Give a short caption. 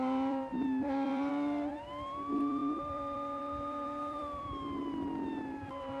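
Superbike engine running under load.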